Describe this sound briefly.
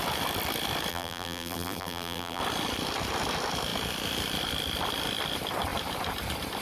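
Motorcycle engine running steadily while riding, heard from on the bike, with a continuous rush of wind and road noise.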